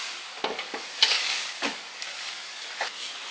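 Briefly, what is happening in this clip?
Curtain fabric rustling, with scattered sharp clicks and knocks as the curtain and rod hardware and a wooden step stool are handled.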